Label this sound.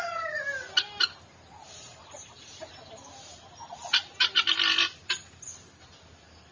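rooster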